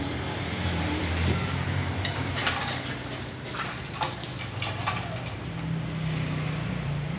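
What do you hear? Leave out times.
A Shih Tzu and a corgi play-fighting: low growling that comes and goes.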